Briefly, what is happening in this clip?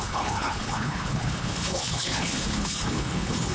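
Busy street-stall ambience: a few sharp clinks of stainless steel cups and spoons over a steady low traffic rumble, with voices in the background.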